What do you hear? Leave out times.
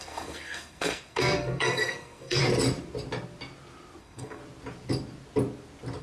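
Steel bars and plates of a homemade press frame clanking and knocking as they are handled and fitted together: irregular metal clinks and knocks.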